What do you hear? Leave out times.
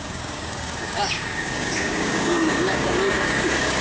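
Outdoor ambience with birds chirping and scattered short clicks and rustles.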